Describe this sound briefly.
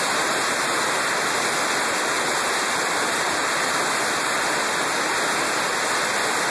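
Steady rush of wind over the camera microphone on a moving Yamaha WR250X motorcycle, with no clear engine note standing out.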